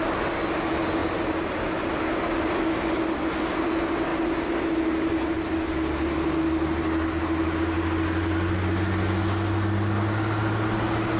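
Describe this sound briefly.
Boeing 787 airliners' jet engines running at taxi power: a steady rushing roar with a constant hum and a high hiss.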